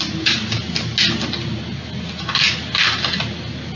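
Tarot cards shuffled by hand, a few soft, irregular card flicks and taps against each other.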